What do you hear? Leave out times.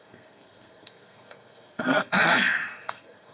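Trading cards being thumbed through one by one in the hands, making faint scattered clicks and snaps.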